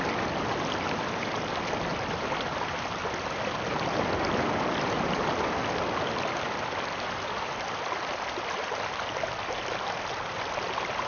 建農里, Taitung City - Streams and waves
Streams and waves, The weather is very hot
Zoom H2n MS +XY
Taitung County, Taitung City, 大南二號堤防